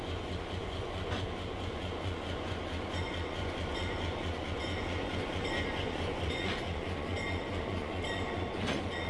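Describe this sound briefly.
Passenger coaches and an EMD GP9RM diesel locomotive rolling past at low speed, with the diesel engine's steady low rumble and the wheels clattering over the rails. A bell dings at a steady rate over the train noise.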